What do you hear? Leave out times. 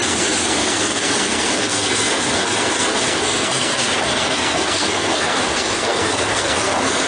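Freight cars of a mixed freight train (tank cars, boxcars, gondolas) rolling past: a steady rumble and hiss of steel wheels on rail.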